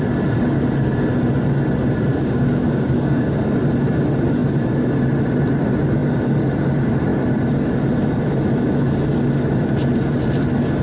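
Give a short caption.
Jet airliner's engines heard from inside the passenger cabin during the climb just after takeoff: a steady, loud roar with a constant low hum and a fainter high whine.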